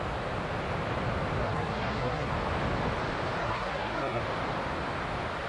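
Atlantic Ocean surf breaking and washing onto a sandy beach, a steady rushing hiss with a low rumble of wind on the microphone.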